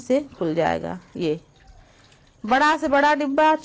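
A woman's voice speaking, with a short pause about halfway through.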